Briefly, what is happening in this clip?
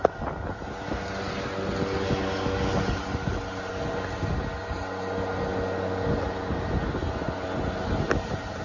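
Outdoor traffic sound: motor vehicles passing, with a continuous background rumble.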